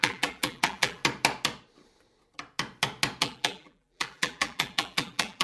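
A small hammer rapidly tapping a chisel to chop out the waste of a rabbet in a wooden board, about five strikes a second. The strikes come in three runs, with short pauses between them.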